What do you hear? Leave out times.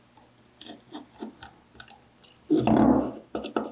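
Small nickel-plated metal parts of an antique telephone being handled and fitted by hand: irregular light clicks and taps of metal on metal.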